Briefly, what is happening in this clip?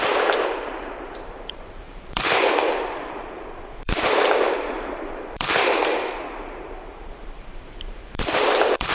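Six handgun shots fired in an irregular series, the last two close together.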